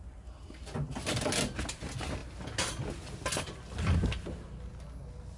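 Handling noise: a string of sharp clicks and knocks, the loudest about a second in, and a heavier low thump about three and a half seconds in.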